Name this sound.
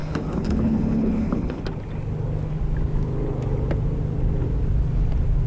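boat motor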